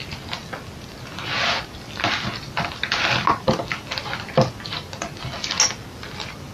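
Sticky fluffy slime made with shaving cream, kneaded and stretched by hand: a series of soft wet squelches and smacks, the loudest about three seconds in. The slime is still at the kneading stage, worked until it stops sticking.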